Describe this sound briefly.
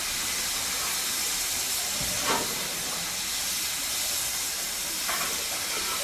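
Steady hiss of escaping steam from a standing BR Standard Class 4MT 2-6-0 steam locomotive, with a few brief faint sounds on top.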